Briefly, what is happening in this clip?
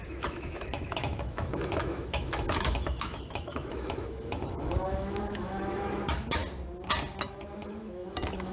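Steel transmission gears and clutch-pack parts from a Case 580SK backhoe clicking and clinking against each other as a gear and clutch drum are worked by hand onto a splined shaft, with many small metal knocks throughout.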